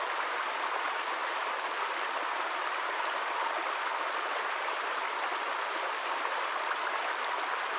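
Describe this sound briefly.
Small stream splashing down over rocks in a short cascade: a steady, even rush of running water.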